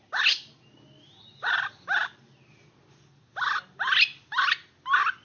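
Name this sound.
monkey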